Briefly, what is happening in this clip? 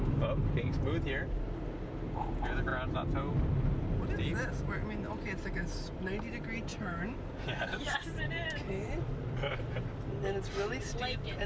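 Cabin noise of a Hyundai Accent climbing a steep mountain road: a steady low engine and road rumble, with voices talking over it.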